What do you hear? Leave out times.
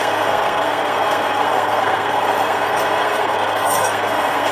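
Skid-steer loader engine running steadily, with a couple of short metal clinks.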